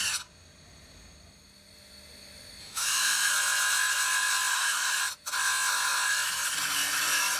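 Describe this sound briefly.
Abrasive disc on a bench motor grinding a steel pinion gear: a steady, high-pitched grinding hiss of metal on the wheel.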